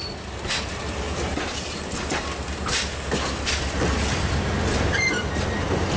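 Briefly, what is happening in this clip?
Stainless-steel passenger cars rolling past close by: a steady rumble of steel wheels on the rails, with a few brief wheel squeals.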